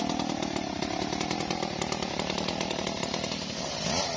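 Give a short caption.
Stihl MS381 two-stroke chainsaw cutting through a thick durian trunk, running at high revs. Its pitch dips and climbs several times as the chain loads up in the cut.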